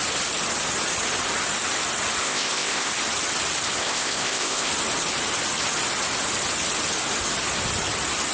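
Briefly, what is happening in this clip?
Heavy rain falling on foliage, a steady hiss.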